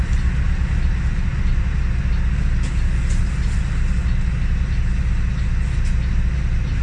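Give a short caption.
City bus engine idling, heard from inside the bus as a steady low rumble while the bus stands still.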